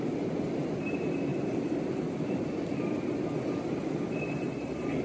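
A steady low rushing din, with faint high beeps repeating on and off from about a second in.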